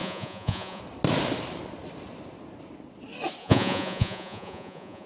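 Aerial firework shells bursting overhead: five sharp bangs, three in quick succession, then after a pause two more, each trailing off in a long echoing rumble. A swelling whoosh comes just before the fourth bang.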